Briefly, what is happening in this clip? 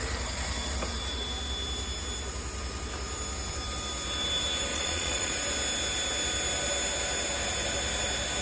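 A Chevrolet Tahoe's 5.3-litre Vortec V8 idling steadily on wood gas from a gasifier, with a thin, steady high whine from the gasifier's blower motor.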